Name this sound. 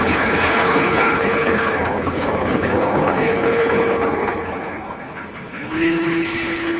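train whistle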